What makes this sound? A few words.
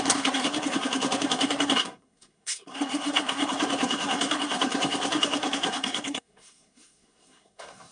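sewing machine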